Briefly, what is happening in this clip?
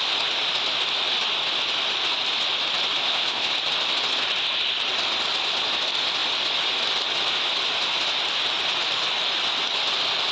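Hailstorm: hailstones and rain pelting down in a dense, steady hiss.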